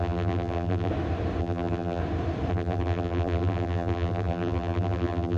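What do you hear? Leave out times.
Amtrak Superliner passenger train standing at the platform: a steady mechanical drone with a low hum from its idling equipment.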